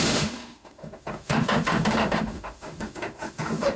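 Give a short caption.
An armful of dry fallen leaves dumped onto the microphone.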